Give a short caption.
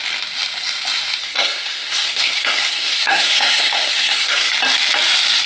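Small onions (shallots) sizzling steadily in hot oil in a stainless steel kadai, with frequent clicks and scrapes of a spatula stirring them against the pan.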